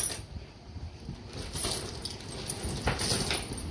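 A heap of old coins clinking and sliding against each other and the plastic bucket as it is tipped out onto a table. There is a brief rush of metal right at the start, a short pause, then a steady run of small jingling clinks from about two seconds in.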